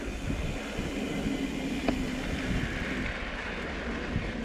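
Mountain bike rolling fast down a sandy dirt trail: steady tyre rumble on loose dirt mixed with wind rushing over the camera microphone, with a single sharp click about two seconds in.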